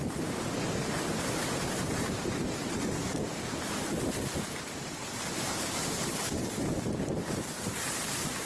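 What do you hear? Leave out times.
Wind rushing over the microphone of a camera moving at skiing speed, mixed with the hiss and scrape of skis on packed snow. It is a continuous loud noise that briefly eases and surges a few times.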